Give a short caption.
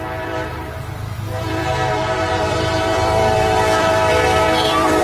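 Freight locomotive air horn sounding one long blast of several notes at once.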